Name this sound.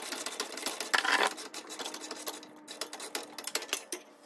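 ratchet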